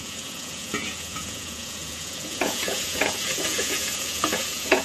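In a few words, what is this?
stirring pot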